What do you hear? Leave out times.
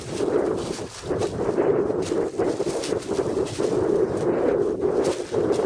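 Footsteps crunching over dry leaves and twigs while hiking through woods, with camera handling noise and many small clicks and snaps.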